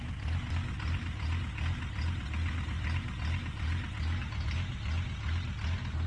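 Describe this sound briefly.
Mercedes OM617 five-cylinder diesel engine idling with a steady rhythmic chug, being run up to temperature to check whether the resealed cooling system still leaks.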